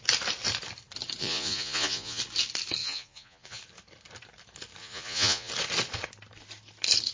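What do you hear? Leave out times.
Resin keychain pendants with metal key rings clinking and jingling as they are handled: many small irregular clicks, some with a light metallic ring.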